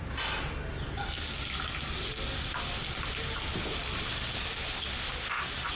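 Sliced onions sizzling in hot oil in a nonstick kadai, the sizzle growing fuller about a second in as the onions go in. A wooden spatula stirs them, with a few knocks against the pan and the loudest one near the end.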